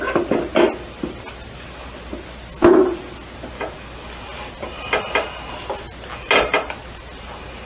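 Torque converter of a Chrysler 727 TorqueFlite automatic transmission being turned by hand in the bellhousing and worked into place, clunking metal on metal. There is a pair of knocks about half a second in and the loudest knock about a third of the way in. A brief metallic ring comes near the middle, and another sharp knock comes about three-quarters through.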